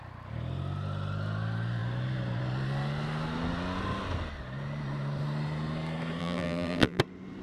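Triumph Tiger 660's three-cylinder engine pulling away, its pitch rising steadily for a few seconds, dropping briefly about four seconds in, then running at an even pitch. Two sharp clicks a fraction of a second apart near the end.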